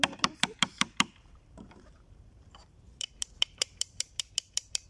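Quick, even taps of a small hammer chipping at a plaster excavation block to free the model bones, about five taps a second. There is a short run at the start and a longer one from about three seconds in.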